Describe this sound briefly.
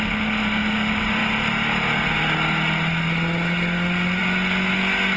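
SK Light modified race car's engine at racing speed, heard from inside the cockpit.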